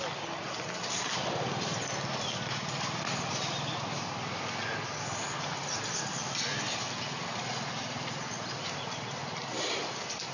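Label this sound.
leaf rustling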